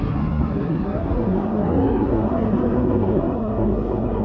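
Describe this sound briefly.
Road traffic on a mountain highway. A vehicle engine runs steadily.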